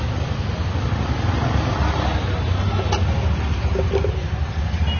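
Steady low rumble of street traffic, with two faint short clicks about three and four seconds in.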